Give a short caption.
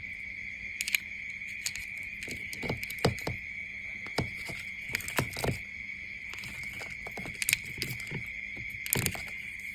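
Steady high-pitched trill of crickets.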